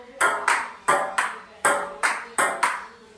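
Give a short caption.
Table tennis rally.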